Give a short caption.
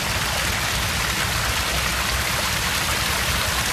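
A shallow stream running over rocks and spilling down a small cascade: a steady rushing and splashing that grows gradually louder and brighter.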